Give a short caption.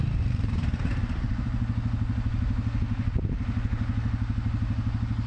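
Polaris Sportsman 500 H.O. ATV's single-cylinder four-stroke engine running through a modified stock muffler with an added 2-inch exhaust exit. Revs rise and fall as the quad is ridden around.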